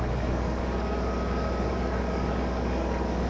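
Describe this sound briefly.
Kubota BX23S compact tractor's three-cylinder diesel engine running steadily under load as its backhoe digs out a tree stump.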